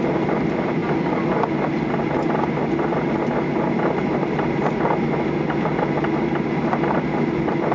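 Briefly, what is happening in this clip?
Steady cabin noise of a Boeing 737-800 taxiing, its CFM56-7B engines running evenly at low thrust under a constant hum, without the rising roar of a takeoff roll.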